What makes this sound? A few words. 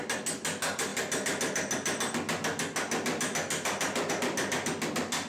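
air hammer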